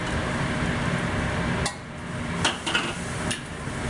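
A metal ladle and spatula clinking against a steel wok a few times as soup is scooped out, over a steady low rumble.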